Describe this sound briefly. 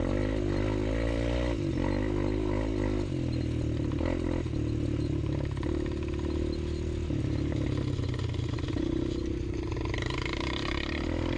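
Honda TRX250EX ATV's single-cylinder four-stroke engine running under load while riding, its pitch repeatedly rising and falling with brief dips as the throttle is worked.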